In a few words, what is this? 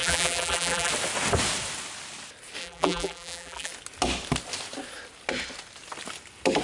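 axe chopping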